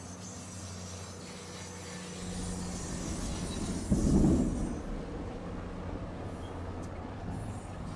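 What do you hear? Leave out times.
Steam locomotive working close by.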